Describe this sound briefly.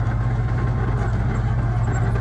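Small Komatsu bulldozer's diesel engine running steadily while the dozer works a pile of dirt and rock.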